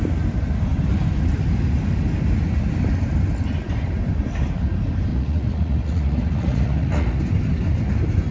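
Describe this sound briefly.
Long Wheeling and Lake Erie freight train rolling past.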